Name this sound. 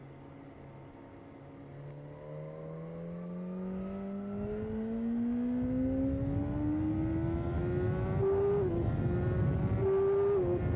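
motorcycle engine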